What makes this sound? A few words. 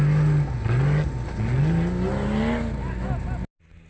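car engine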